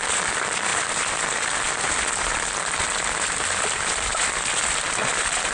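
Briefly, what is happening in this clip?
Steady hiss of rainwater running along a street after rain, with many faint scattered ticks of water.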